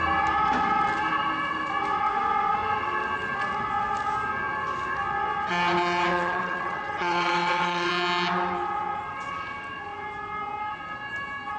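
Fire truck's two-tone siren alternating between two pitches, broken twice by loud horn blasts, a short one and then a longer one, about halfway through. The siren fades as the truck moves away.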